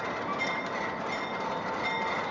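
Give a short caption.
Narrow-gauge train running along the track: a steady rolling rumble of wheels on rail with a steady high whine over it and light clicks scattered through.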